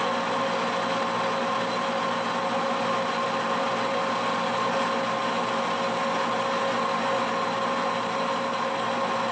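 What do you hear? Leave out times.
Monarch engine lathe running under power, turning a steel spindle with a carbide tool taking a cut and breaking chips. The machine's drive gives a steady whine and hum that holds even throughout.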